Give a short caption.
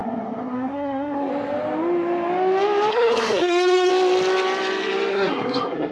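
Ferrari FXX K's V12 engine at full throttle.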